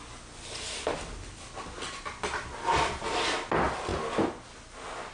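Pine boards being slid, lifted and flipped over on a wood floor: scraping between several wooden knocks, the loudest about three and three-quarter seconds in and another at the very end.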